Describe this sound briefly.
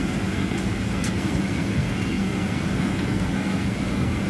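Steady cabin drone inside a Boeing 737-800 airliner during pushback: a constant low hum over a broad rush of air and machinery, with a few faint clicks.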